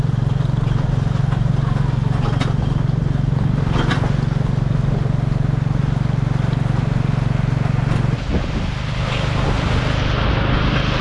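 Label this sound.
motorcycle engine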